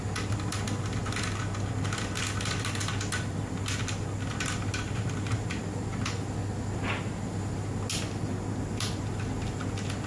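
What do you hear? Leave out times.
Irregular small clicks and taps of metal hex screws being turned by hand into a weather sensor's base, fixing it to its mounting flange, over a steady low hum.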